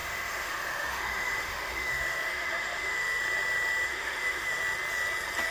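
Radio-controlled model excavator working, its electric motors giving a steady high whine that strengthens about one and a half seconds in as it swings a loaded bucket of dirt over a dump truck. A brief click near the end.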